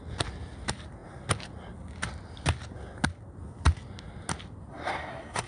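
Footsteps of a hiker walking on a sandy, rocky dirt trail, a sharp scuff with each step at about two steps a second.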